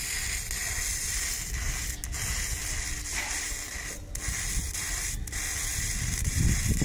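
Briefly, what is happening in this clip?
Electric arc welding on a steel rail: a steady crackling hiss from the welding arc as weld metal is laid to build up a damaged rail edge.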